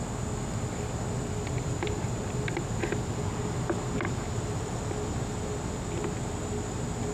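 A steady high-pitched insect drone in the background, with a few light clicks as metal test probes touch the battery connector pins.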